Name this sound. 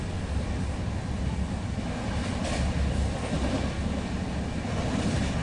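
train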